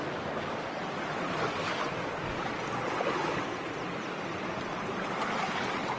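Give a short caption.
Mountain river rushing over rocks and riffles: a steady, even rush of water.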